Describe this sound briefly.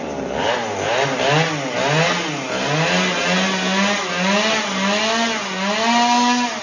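Small engine being revved up and down over and over, its pitch rising and falling in quick sweeps.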